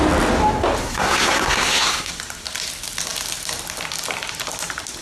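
Over-carbonated red fermented drink erupting from a glass bottle as it is opened: a sudden pop, then a gush of foaming liquid spraying out that dies down over about two seconds, leaving fizzing and dripping. The bottle does not break. Built-up fermentation pressure drives the eruption.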